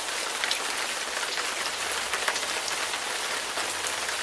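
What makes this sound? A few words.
rain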